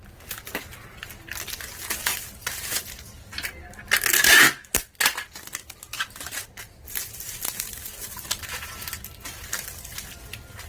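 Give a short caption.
Plastic raffia string crinkling and rustling as it is pulled, stretched and tied around a potted plant.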